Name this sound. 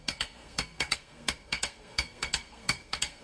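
hammer on anvil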